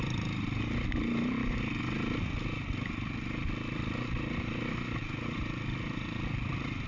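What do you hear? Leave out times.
SWM 300RS enduro motorcycle's single-cylinder four-stroke engine running at low speed over rough dirt, with occasional knocks and clatter from the bike going over bumps.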